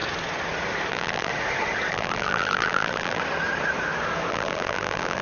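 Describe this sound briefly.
Sodi RT8 rental kart running at racing speed, its engine noise mixed with steady wind rush, with short tyre squeals several times through the corners.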